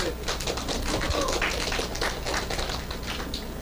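A lecture-room pause filled with quick scattered clicks and small knocks, with faint murmuring voices from the audience.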